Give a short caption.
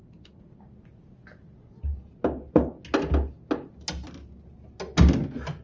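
Refrigerator shelf being lifted, unhooked from its slots and pulled out.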